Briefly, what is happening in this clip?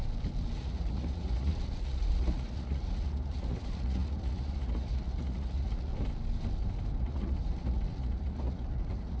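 Car driving along the road: a steady low rumble of road and engine noise.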